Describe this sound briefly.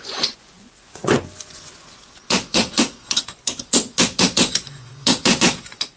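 Sharp metallic clicks and knocks of hand tools and rotary-hammer parts being handled and set down on a workbench: a few scattered taps.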